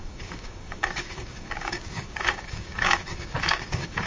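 Small metal gear assembly being handled and turned by hand: irregular light scrapes and clicks of metal parts and gear teeth, a couple a second.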